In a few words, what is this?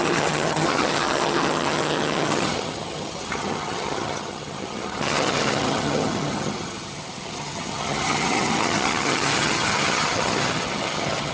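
ocean waves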